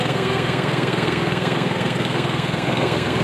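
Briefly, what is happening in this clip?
Engine-driven mechanical corn sheller running steadily under load, a constant motor drone mixed with the rattle of ears being shelled.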